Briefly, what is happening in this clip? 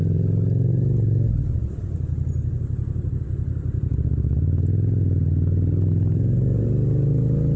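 Yamaha MT-07's 689 cc parallel-twin engine running under way, its revs rising and falling with the throttle and gear changes.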